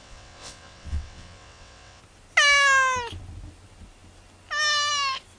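A house cat meowing twice: a loud first meow that falls in pitch, then a shorter, steadier second meow about two seconds later.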